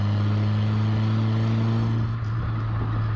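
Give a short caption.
Renault Super 5 GTS exhaust with the intermediate silencer removed and replaced by a straight tube, heard at the tail of the car while driving. The engine note climbs slowly and drops back several times, over road and wind noise.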